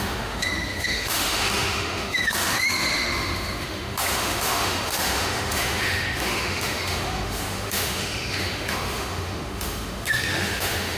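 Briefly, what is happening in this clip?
Badminton rally in a large reverberant hall.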